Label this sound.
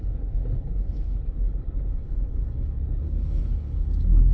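car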